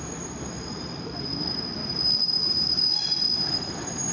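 KiHa 58 diesel railcar's wheels squealing against the rails as the car rolls past a station platform, a high steady squeal that grows louder about two seconds in, over the rumble of the running train, heard from inside the car.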